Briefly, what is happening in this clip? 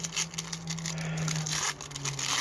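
Foil wrapper of an Upper Deck Series One hockey card pack being torn open and peeled back by hand, crinkling and crackling in irregular bursts. A low steady hum runs underneath.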